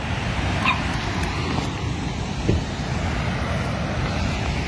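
Steady rushing of a rain-swollen river and spillway in flood, with a brief high squeak about a second in and a thump near the middle.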